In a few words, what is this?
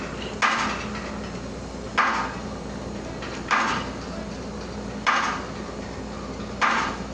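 hammer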